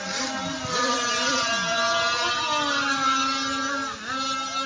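Radio-controlled model racing boats running at speed on the water, several motors whining at once and shifting in pitch; about four seconds in one drops sharply in pitch and climbs again.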